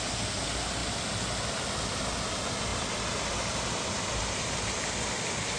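Steady rushing and splashing of water from pond fountain jets and a rock waterfall falling into the pond.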